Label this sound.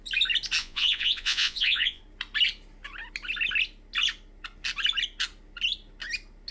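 budgie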